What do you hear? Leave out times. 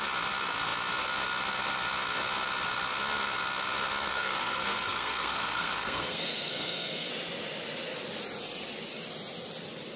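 A vacuum hose held at the drill bit hisses throughout.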